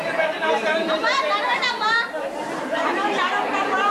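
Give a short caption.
Crowd chatter: many people talking at once, their voices overlapping with no single speaker standing out.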